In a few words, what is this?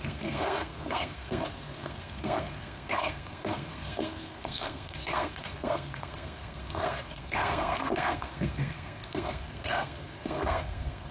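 frying food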